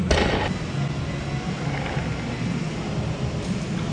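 A loaded barbell with rubber bumper plates set down on a rubber gym floor: one heavy thud about a third of a second in, over a steady low rumble.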